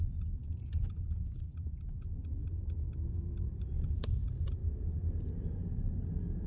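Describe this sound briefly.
Car driving, heard from inside: a steady low rumble of road and engine noise.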